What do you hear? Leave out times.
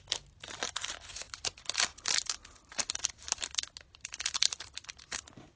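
Foil-lined wrapper of a Pokémon TCG Vivid Voltage booster pack crinkling and tearing as it is worked open by hand, in irregular bursts of sharp crackling.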